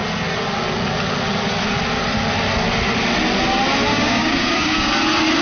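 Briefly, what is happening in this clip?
A pack of Legends race cars with motorcycle engines running together, many engine notes overlapping, growing louder as the field approaches.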